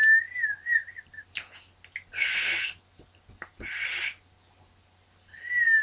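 A person whistling through pursed lips with a mouth stuffed full of crackers: a thin, wavering whistle held for over a second, then two breathy rushes of air with no tone, then another short wavering whistle near the end. The whistle is breaking down under the load of crackers.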